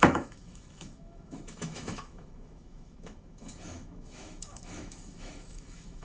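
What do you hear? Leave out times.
Small plastic toys set down on a plastic-covered table.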